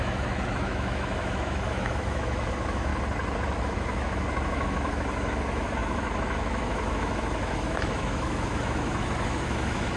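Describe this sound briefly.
Mercedes-Benz Actros 2546L truck's straight-six diesel engine idling steadily.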